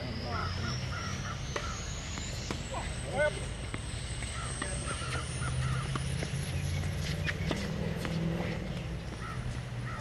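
Tennis balls struck with rackets a few times during a rally, with birds calling repeatedly in the background. Laughter at the start, and a thin high whine that slowly rises in pitch.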